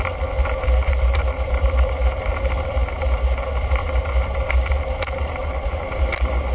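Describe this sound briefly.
Wind noise buffeting the microphone of a camera mounted on a moving bicycle, a steady low rumble, with a constant even hum from the ride underneath.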